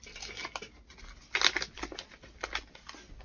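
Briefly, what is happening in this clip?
Paper being handled.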